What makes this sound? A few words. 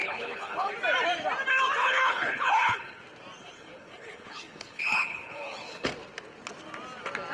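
whistle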